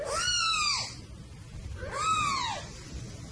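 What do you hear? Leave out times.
Very young kitten meowing.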